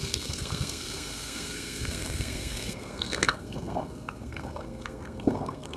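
Carbonated lemon-lime soda (Korean cider) poured from a can into a glass of ice, fizzing steadily and stopping abruptly about two and a half seconds in. Then come a few short clinks and drinking sounds as the glass is drunk from.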